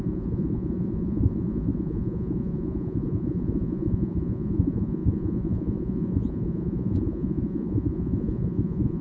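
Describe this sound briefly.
Boeing 737-800 cabin noise in flight: a steady, low rumble of airflow and engine noise heard inside the cabin.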